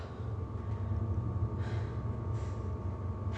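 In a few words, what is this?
breathing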